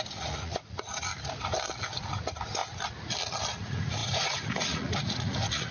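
Knife blade tapping and scraping on stone, crushing chilies for a sambal in short, irregular strokes. A steady low rumble, like a motor, runs underneath and grows louder about halfway through.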